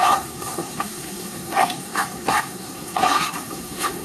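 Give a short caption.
Spatula stirring and scraping in a frying pan, about a dozen irregular scrapes and knocks over a steady sizzle of onions with chili powder and turmeric frying in mustard oil.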